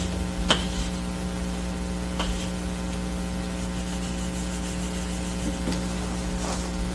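Low, steady electrical mains hum, with a few faint short clicks scattered through it.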